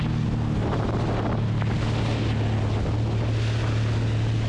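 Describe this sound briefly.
Jet ski engine running steadily at speed while towing a banana boat, a constant drone mixed with the rush of water spray and wind buffeting the microphone.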